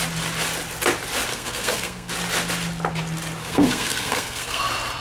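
Plastic bag crinkling and rustling as a boxed alternator is unwrapped, with a few sharp clicks and a louder knock a little under four seconds in.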